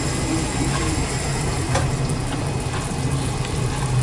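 Pot of chicken noodle soup boiling on the stove: a steady bubbling hiss, with a soft click about one and a half seconds in.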